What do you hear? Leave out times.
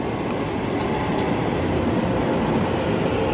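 Electric commuter trains at a station platform. A Hanshin 1000-series train runs in and slows.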